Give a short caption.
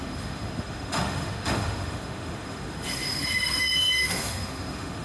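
Autorack freight cars rolling past with a steady low rumble.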